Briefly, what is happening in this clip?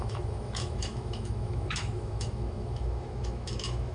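Irregular light clicks and clanks of a man climbing an aluminium ladder and handling the bottle on a queen palm's flower stalk.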